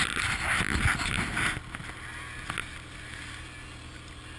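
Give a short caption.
Wind buffeting the helmet-mounted microphone while a snowmobile's engine comes closer, its pitch rising and falling as it climbs.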